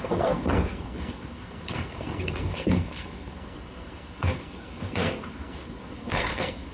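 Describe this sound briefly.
Hard plastic Pelican roller case knocking and clunking as it is tipped and handled: several short, dull knocks.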